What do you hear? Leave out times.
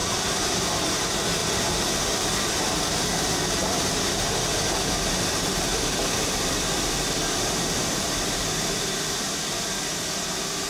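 Steam hissing from BR Standard Class 9F 2-10-0 steam locomotive No. 92134 as it runs into the platform and comes to a stand, growing steadily louder as it draws near, with a low rumble as it passes close.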